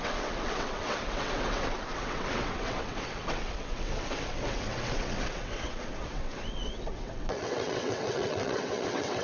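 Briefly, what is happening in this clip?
Passenger train running at speed, with a steady rush of wheel and rail noise.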